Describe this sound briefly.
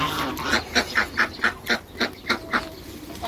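A flock of domestic geese honking, many short calls in quick succession.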